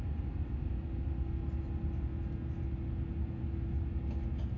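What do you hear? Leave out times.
Airbus A350 engine and airframe noise heard from inside the cabin.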